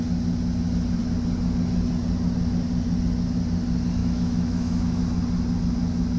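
Steady low machine hum with a fainter, steady high hiss, unchanging throughout: the background drone of running equipment in a workshop.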